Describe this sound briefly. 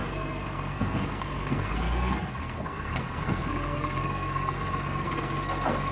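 Iveco side-loading garbage truck running steadily with a constant whine while its automatic arm lifts and empties wheelie bins. Several sharp bangs and clunks come as bins are tipped and knocked.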